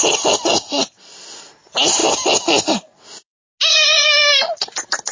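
Animal-like cries played back from short chat voice messages: two harsh, pulsing bursts of about a second each, then a higher, wavering cry about three and a half seconds in, followed by a quick string of clicks near the end.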